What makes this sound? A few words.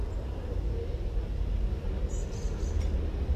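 songbird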